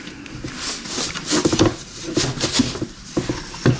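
Light clicks, taps and scraping knocks of a metal Hettich hinge-drilling jig being set down, slid and pressed into place against the edge of a wooden cabinet door, with a sharper knock near the end.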